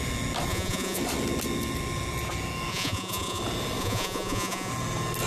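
Electric rotisserie motor turning the spit with a low steady hum, with a few light clicks and plastic crinkles from a zip-top marinade bag and basting brush being handled.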